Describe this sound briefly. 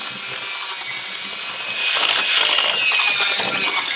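Electric hand mixer with wire beaters creaming butter and sugar in a glass bowl.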